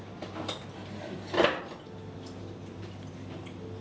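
A wooden spoon clinking and scraping against a ceramic cup of steamed egg: a few light clicks, then one louder scrape about one and a half seconds in, over a steady low hum.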